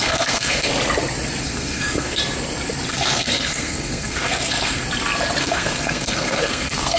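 Hot water from a sink faucet running and splashing into a cast iron skillet as it is rinsed, with water pouring off the tilted pan into the sink near the end. One sharp knock sounds just after the start.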